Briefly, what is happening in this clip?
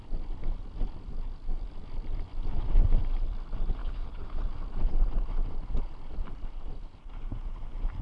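Wind buffeting an action camera's microphone as a mountain bike rides along a rough dirt singletrack. Knocks and rattles come through from the bike jolting over the bumpy trail.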